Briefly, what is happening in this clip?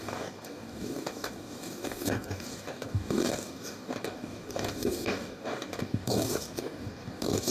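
A chef's knife chopping onion on a wooden cutting board.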